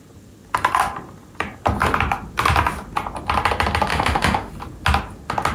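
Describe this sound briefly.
Typing on a Lofree mechanical keyboard.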